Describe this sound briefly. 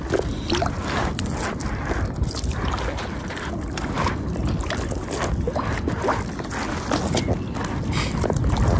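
Water sloshing and splashing.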